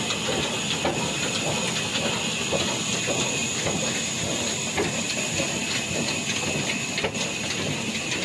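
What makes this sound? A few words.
band saw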